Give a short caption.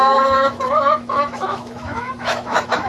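A crowded flock of laying hens (Rhode Island Reds, Black Australorps, barred Plymouth Rocks) clucking and calling over one another, with a faint steady hum underneath.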